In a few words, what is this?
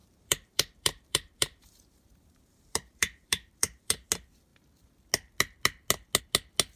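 hammer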